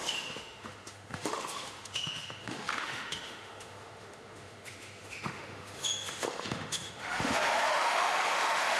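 Tennis rally on a hard court: racket strikes and ball bounces every second or so, with shoes squeaking on the court surface. The rally ends a little past halfway and the crowd breaks into loud applause and cheering.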